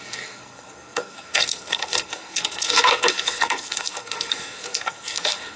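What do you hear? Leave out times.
Irregular small clicks and light plastic rattles of wiring and plastic clips being handled and pried out of a car's engine bay, coming in bunches with short pauses between.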